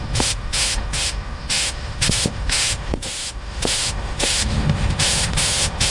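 Rust-Oleum hammered black aerosol spray paint hissing out in short, rapid bursts, about three a second, as the can is emptied onto bare metal. A few sharp clicks come in the middle.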